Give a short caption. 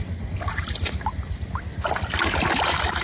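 Shallow water sloshing and trickling.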